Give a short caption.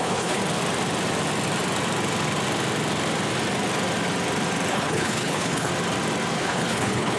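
Engines of several small garden tractors running steadily as a line of them drives slowly past, one after another, several engine notes sounding at once.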